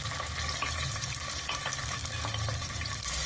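Sliced onions frying in hot oil in a metal pot, a steady sizzle, stirred with a wooden spoon, with a few sharp clicks along the way.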